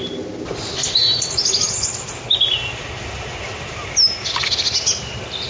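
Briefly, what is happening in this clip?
Garden birds chirping and calling: short, high chirps and twitters scattered throughout, over a low, steady background hum.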